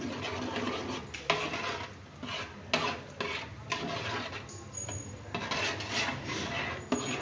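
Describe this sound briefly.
Metal spoon stirring and scraping prawns in frying masala in an aluminium pot, in irregular strokes with several sharp clinks of the spoon against the pot.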